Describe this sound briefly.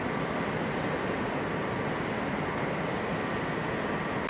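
Steady noise of stone crushing and grinding plant machinery running.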